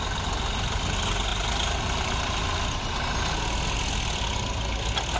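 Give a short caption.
Diesel engines of a JCB 3DX backhoe loader and a Swaraj tractor running steadily while the loader works mud.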